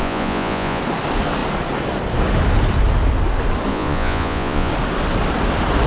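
Sea surf washing and surging over a rocky shore ledge, with wind buffeting the microphone; the low rumble gets heavier about two seconds in.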